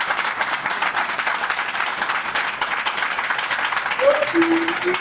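Applause: many people clapping, with a voice calling out briefly near the end.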